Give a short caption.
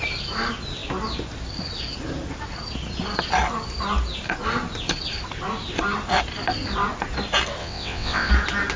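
Kitchen knife chopping shallots and chillies on a wooden cutting board.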